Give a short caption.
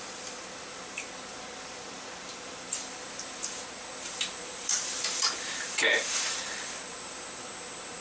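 A wine taster slurping air through a mouthful of white wine to aerate it.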